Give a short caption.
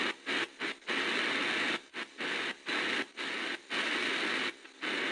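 Static hiss from the RRS RS-661BT portable radio's speaker on the shortwave band as the tuning dial is turned between stations.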